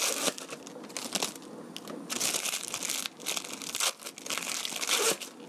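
Plastic film wrappers of individually wrapped processed cheese slices crinkling as they are peeled off, in a series of short rustling bursts.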